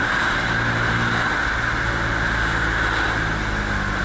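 Engine and road noise of an open-sided passenger vehicle driving through town, heard through an action camera's sealed waterproof case: a steady low engine hum under a band of hiss.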